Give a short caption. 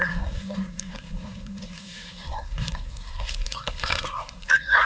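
A dog barking and whining.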